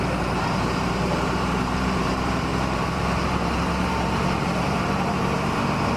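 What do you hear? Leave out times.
Fire truck's engine and aerial-ladder hydraulics running steadily as the ladder is raised.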